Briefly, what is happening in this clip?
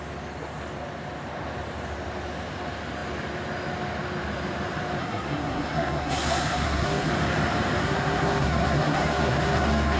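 Metro-North GE P32AC-DM Genesis diesel locomotive pulling a passenger train into the station, its engine growing steadily louder as it approaches.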